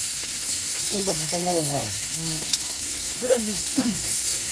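Pork neck and belly sizzling on a hot stone grill: a steady high hiss, with voices talking over it.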